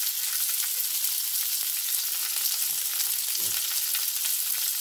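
Hot oil sizzling steadily in a pan, food frying, with a fine crackle over an even hiss.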